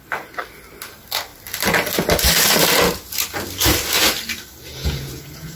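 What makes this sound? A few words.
footsteps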